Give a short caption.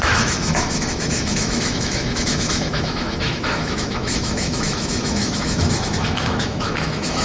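Markers scratching on paper in short, irregular strokes, some sharper and louder than others, over a quiet room background.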